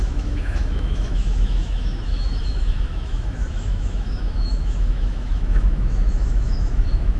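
Steady low rumble of wind on the microphone, with birds chirping now and then in short high notes.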